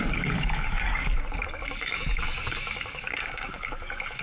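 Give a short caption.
Open-circuit scuba regulator breathing underwater.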